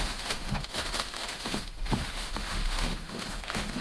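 A plastic mailer bag crinkling and rustling as hands dig into it and pull out a soft fabric item. The crinkling is continuous and dies down near the end.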